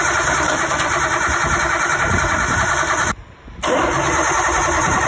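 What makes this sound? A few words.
car engine starter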